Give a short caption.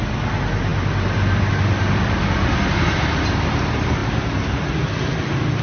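Street traffic.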